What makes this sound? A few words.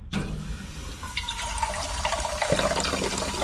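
water tap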